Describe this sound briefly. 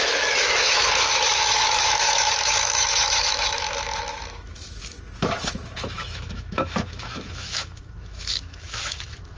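Hitachi circular saw cutting through a wooden board.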